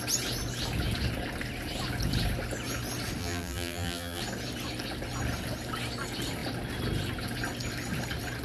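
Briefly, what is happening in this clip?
A flock of Gouldian finches chirping and twittering continuously with many short, high calls, over the steady trickle of a rock water fountain and a low steady hum.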